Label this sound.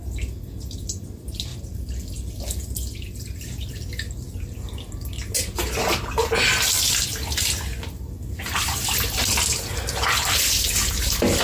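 water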